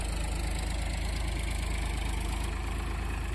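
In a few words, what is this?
tractor engine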